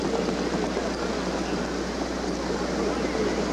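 Steady, even racecourse noise during a harness race, with crowd and track sounds blended into a hiss-like wash. A constant low hum lies underneath.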